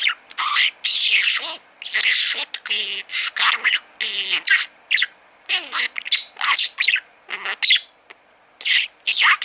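Budgerigar chattering and warbling in a fast run of short, squeaky chirps and speech-like babble, with a brief pause about seven and a half seconds in.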